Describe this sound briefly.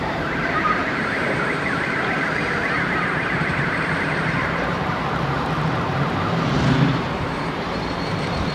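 Town street noise: a steady vehicle engine hum.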